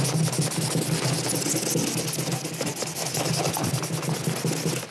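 A white Scotch-Brite pad (about 1000 grit) scrubbing over a small shellac-finished wood block, a soft, scratchy rubbing in quick irregular strokes. The pad is knocking back the sixth coat of shellac to even out its sheen.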